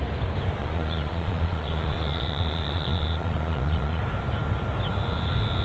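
Low rumble of EMD-powered diesel locomotives approaching from a distance with a freight train. Over it, birds chirp, a high buzz comes and goes twice, and a faint steady whine joins about a second in.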